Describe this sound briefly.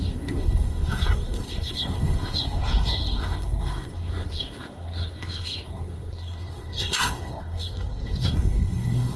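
Handwork in dry soil: a small trowel scraping and knocking in a plastic planter box, with scattered sharp knocks.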